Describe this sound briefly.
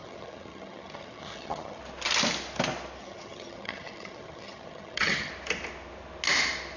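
Scattered, irregular clicks and small metallic rattles of hand work at a car's 12-volt battery as a power lead's connector is fastened to the positive terminal, over a steady low hum.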